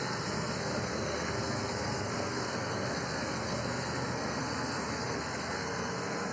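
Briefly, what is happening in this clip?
Preet track-type combine harvester with a maize header running steadily while working through standing maize: a dense, even din of its diesel engine and threshing machinery.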